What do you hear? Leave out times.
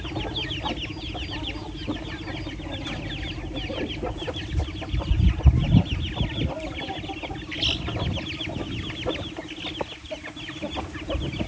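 A flock of chickens clucking while young chicks keep up a rapid, continuous peeping as they feed at a metal trough.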